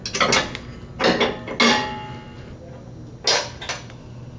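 Light metallic clicks and clinks of retaining pins and hairpin clips being worked free of the mower deck's support arms. There are several separate taps, and the loudest comes just under two seconds in, with a short metallic ring.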